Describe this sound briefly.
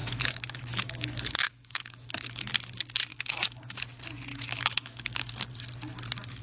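Thin clear plastic film crinkling and crackling in quick, irregular snaps as it is peeled back and handled by hand. A steady low hum runs underneath.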